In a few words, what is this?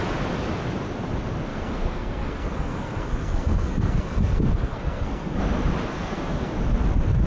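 surf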